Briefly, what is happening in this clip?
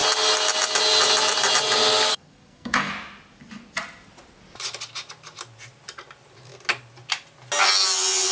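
Wood lathe running while a drill bit in a tailstock chuck bores into a spinning pine blank: a steady machine whine with the grinding of the bit cutting wood.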